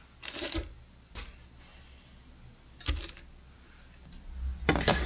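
Baking parchment on a metal baking tray rustling in short bursts as it is handled, with a couple of light knocks. The longest, loudest rustle comes near the end.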